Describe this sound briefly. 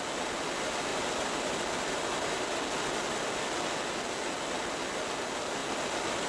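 MAP gas torch flame burning with a steady hiss, heating stainless steel plates to melt the tin-silver solder.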